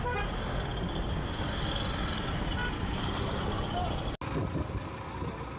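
Congested street traffic heard from a motorbike moving through a jam: the engines of motorbikes and three-wheeled auto-rickshaws under a heavy low rumble, with crowd voices mixed in. About four and a half seconds in the sound cuts out for an instant and comes back quieter.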